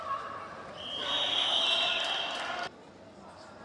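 Referee's whistle blown once in one long, shrill blast of nearly two seconds that cuts off sharply, whistling the play dead. Voices shout under it.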